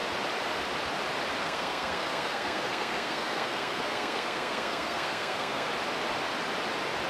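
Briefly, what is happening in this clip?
Rushing water of the Oulanka River's rapids, a steady even hiss with no change in level.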